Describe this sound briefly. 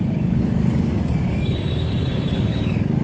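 Motorcycle engine running under way with road and wind noise.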